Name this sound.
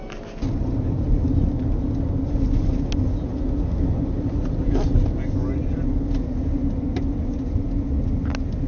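car interior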